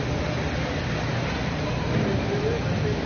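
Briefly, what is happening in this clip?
Indistinct background chatter of many people over a steady low hum and a constant high hiss.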